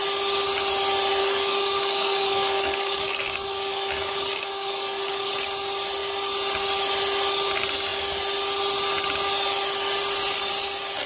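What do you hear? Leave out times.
Electric hand mixer running steadily with a constant motor whine, its beaters whipping cream in a glass bowl as the cream thickens and turns white.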